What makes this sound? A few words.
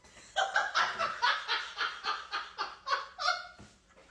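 laughter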